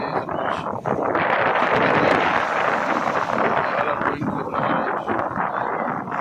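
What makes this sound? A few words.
wind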